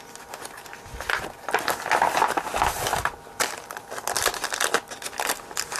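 Crinkling, rustling and small irregular clicks of things being handled and rummaged through by hand, searching for the probe's small adjustment tool. It starts about half a second in and stops shortly before the end.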